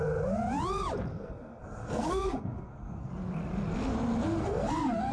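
5-inch FPV quadcopter's brushless motors (1700KV on 6S) heard from the onboard camera: a whine that shoots up sharply in pitch twice in quick throttle punches, drops off quieter between them, then climbs again in steps and settles into a steady hover-like whine.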